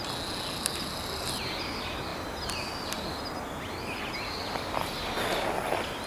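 Outdoor garden ambience: a steady, high-pitched insect drone with several short swooping bird calls over it. A louder rustling comes near the end.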